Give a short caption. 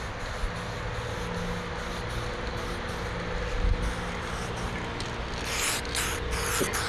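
Aerosol spray paint can hissing as paint is sprayed onto a board.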